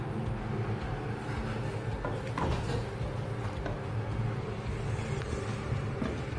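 A steady low rumble, with a wooden spoon stirring and scraping chopped bottle gourd and chicken in a pot, and a glass lid set on the pot near the end.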